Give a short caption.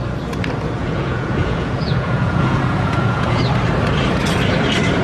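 Stone pestle knocking and grinding chillies and sugar in a stone mortar, with repeated sharp clicks of stone, and of a metal spoon, against stone.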